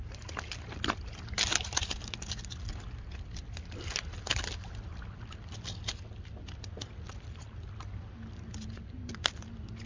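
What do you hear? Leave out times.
Water splashing and trickling over a steady low rumble.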